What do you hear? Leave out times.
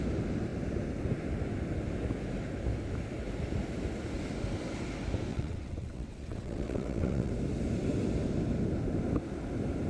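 Wind buffeting the microphone over surf washing onto the beach: a loud, steady rush with no distinct events.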